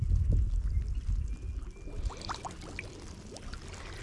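Choppy reservoir water sloshing and lapping right at a microphone held at the surface, with a heavy low rumble in the first half and small splashes and droplet sounds about two seconds in.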